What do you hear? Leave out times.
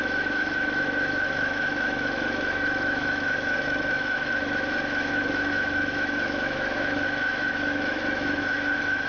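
Q'nique 19 longarm quilting machine running steadily while free-motion stitching, a constant motor hum with a steady high-pitched whine over it.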